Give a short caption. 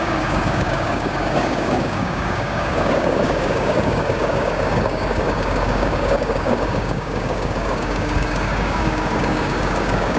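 Volvo G730 VHP motor grader's diesel engine idling steadily.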